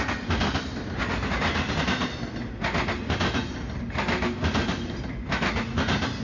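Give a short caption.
Double-stack intermodal well cars rolling past, their steel wheels clattering over the rails in a continuous run of sharp clicks and bangs above a steady low rumble.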